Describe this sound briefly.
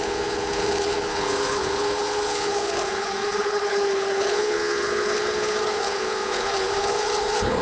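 ZMR250 mini quadcopter's Sunnysky 2204 brushless motors and propellers whining, heard through the onboard camera. The pitch wavers up and down with throttle changes.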